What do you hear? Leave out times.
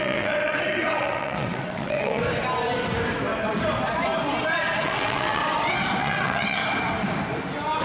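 Basketball dribbled on a hardwood gym floor, with the shouts of players and spectators echoing through a large gym.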